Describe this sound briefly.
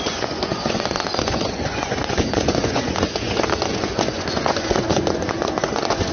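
Many fireworks and firecrackers going off at once in a continuous, dense crackle of bangs, with people's voices underneath.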